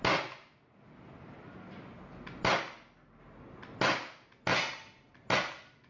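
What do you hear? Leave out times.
CO2-powered Glock 17 4.5 mm air pistol firing seven shots, each a sharp crack that dies away quickly.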